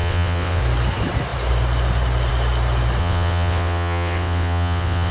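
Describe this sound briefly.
Caterpillar tracked excavator's diesel engine running steadily as it works clearing brush.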